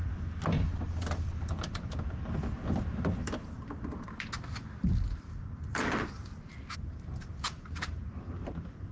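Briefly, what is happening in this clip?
Hand work on a Sprinter van's grey plastic door trim panel: scattered clicks and taps as Torx screws are backed out and the panel is handled.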